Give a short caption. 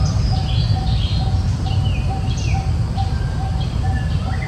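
Outdoor ambience of many small birds chirping and twittering over a steady low rumble.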